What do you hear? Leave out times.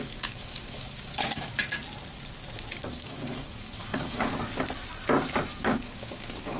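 Beaten egg poured into a little hot oil in a nonstick frying pan.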